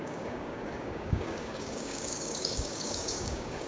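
Hot oil sizzling and bubbling as besan-coated paneer koftas are put in to deep-fry. There is a soft thump about a second in, and the sizzle grows brighter and hissier about one and a half seconds in as more koftas go into the oil.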